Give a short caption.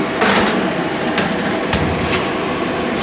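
A metal baking pan pushed onto an oven rack, with several knocks and clanks.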